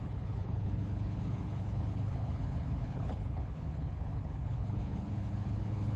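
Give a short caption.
Detroit Diesel 8V92 two-stroke V8 of a Kenworth K100E Aerodyne cab-over truck running at road speed, heard from inside the cab.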